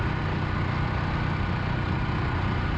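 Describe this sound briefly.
Predator 420cc 13 hp single-cylinder four-stroke engine of a long-tail mud motor, running steadily without change in pitch.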